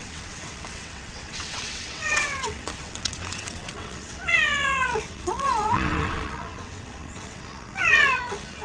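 Domestic cat meowing: about five meows, most falling in pitch, one wavering and a short rising one near the end. A brief low rumble just after the middle.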